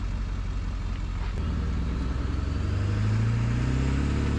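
Pickup truck engine pulling away up a boat ramp with an empty trailer: it runs low at first, then after a brief click about one and a half seconds in it speeds up with rising pitch and holds a steady higher note near the end.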